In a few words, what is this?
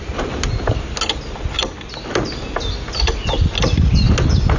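hand tools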